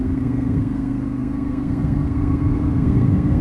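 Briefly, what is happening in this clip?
Yamaha Ténéré 700's parallel-twin engine running on a dirt-road ride.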